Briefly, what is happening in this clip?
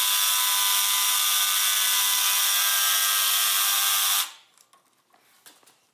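DeWalt XR cordless jigsaw running in a Speed-Cope coping jig, cutting a coped end on a baseboard.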